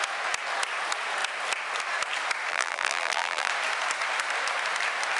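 Large stadium crowd applauding, a steady wash of clapping with sharp individual claps close by.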